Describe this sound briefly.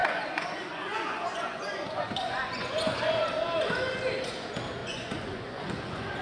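Basketball game sound in a gym: a crowd talking and shouting while a basketball is dribbled and bounces on the hardwood court.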